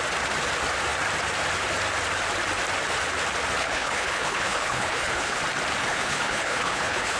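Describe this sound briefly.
Water running over a weir: a steady, even rush with no break.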